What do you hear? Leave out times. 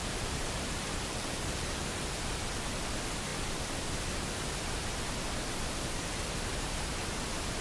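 Several streams of a waterfall crashing down rock into a pool: a steady, even rush of water.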